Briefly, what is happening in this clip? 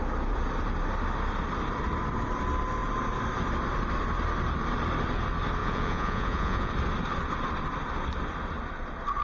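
Racing go-kart engine heard onboard at speed, its pitch rising and falling with the revs through the corners.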